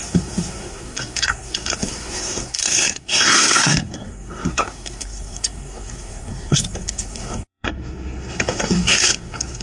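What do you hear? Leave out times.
Metallic clicks, clinks and knocks from work under the car with a trolley jack and hand tools.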